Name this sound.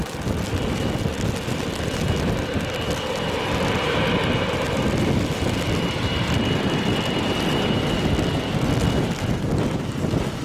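jet engine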